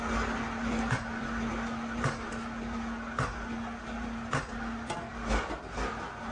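Factory machinery running with a steady hum and a sharp metallic knock at an even pace of about one a second, the knocks becoming less regular near the end.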